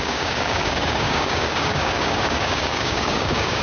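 Heavy hurricane rain pouring steadily onto foliage, roofs and a waterlogged gravel lane.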